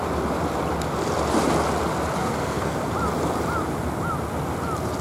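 Steady rush of wind and sea water, with four short chirps about half a second apart in the second half.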